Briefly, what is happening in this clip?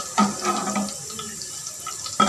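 Deep-fried corn kernels draining in a wire spider strainer over a kadhai of hot oil: oil trickling and dripping back into the pan.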